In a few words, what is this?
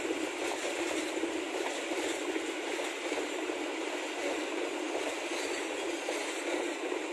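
train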